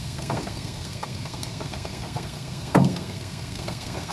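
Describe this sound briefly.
Storm rain falling, a steady hiss.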